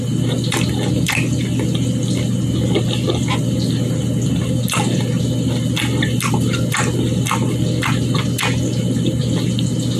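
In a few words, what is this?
chewing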